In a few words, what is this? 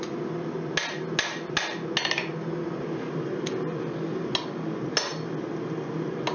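forging hammer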